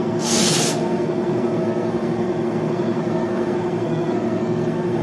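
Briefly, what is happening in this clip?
Milling machine spindle running while its engraving cutter cuts lettering into a metal plate: a steady hum with several held tones.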